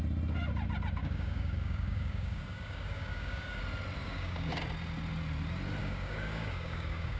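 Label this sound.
motorcycle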